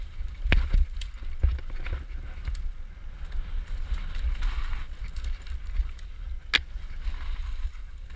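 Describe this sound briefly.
Mountain bike descending a rough dirt trail at speed: steady wind rumble on the low-mounted camera's microphone, tyres rolling over dry leaves and dirt, and several sharp knocks and rattles as the bike hits bumps and roots.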